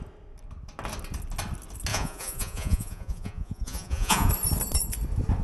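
Keys clicking and the handle clacking in the lock of a Novoferm ribbed-metal up-and-over garage door, then the door swung open with a rattling metallic rumble that is loudest near the end.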